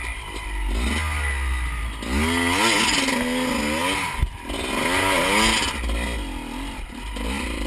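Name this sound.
motorcycle engine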